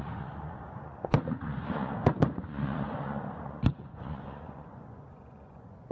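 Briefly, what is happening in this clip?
Aerial firework shells bursting overhead one after another: about twenty sharp reports at uneven intervals, some in quick clusters, over a continuous rolling rumble.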